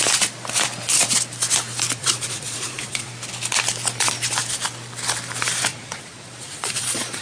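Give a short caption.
A small dog chewing and tearing a paper bus pass.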